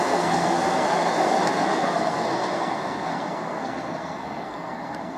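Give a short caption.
Great Northern Class 313 electric multiple unit running through the station.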